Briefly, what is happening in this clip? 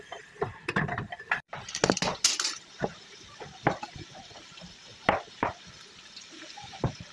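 Seasoned raw ribs being mixed by hand in an aluminium pot: wet squelching and slapping with irregular knocks against the pot.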